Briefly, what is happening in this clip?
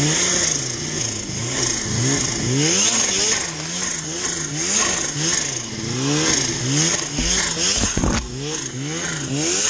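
Supercharged Arctic Cat 800 C-TEC2 two-stroke snowmobile engine revving up and down again and again as the rider works the throttle through deep powder, over a steady high whine.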